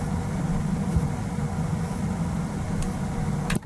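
Steady low hum of the basement's gas-fired heating furnace running, with a single sharp click near the end.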